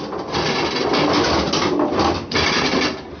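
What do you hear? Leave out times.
Foosball game in play: the ball and the plastic players knocking against the wooden table, and the metal rods clattering as they are slid and spun. The knocking comes in busy spells.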